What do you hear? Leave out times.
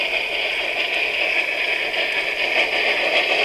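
Sound module of a garden-scale model steam rack locomotive playing steady steam-locomotive hiss, a recording of the Ballenberg steam railway's HG 3/3, as the model runs along the track.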